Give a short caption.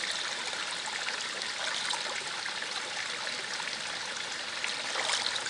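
Water trickling steadily into a small rocky pool, with occasional splashes and drips as hands scoop and pour water.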